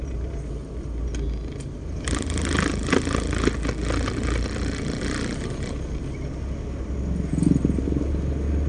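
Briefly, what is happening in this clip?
Engine and road rumble of a moving van heard from inside the cabin, a steady low drone.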